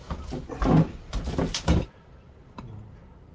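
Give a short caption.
Glass mugs and a glass blender jug handled on a wooden table while blended fruit juice is poured.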